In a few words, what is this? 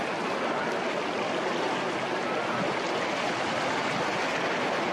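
wind and water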